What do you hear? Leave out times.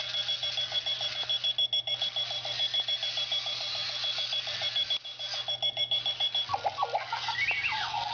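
Two-wheeled runaway alarm clock sounding its alarm.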